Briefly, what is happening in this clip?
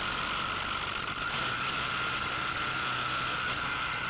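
Riding a motorcycle at road speed.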